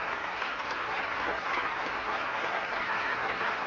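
A large audience applauding steadily: many hands clapping at once.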